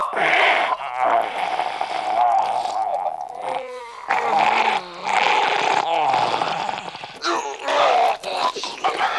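Zombie snarling and growling over a man's pained groans and cries, one continuous attack with a brief drop about three and a half seconds in.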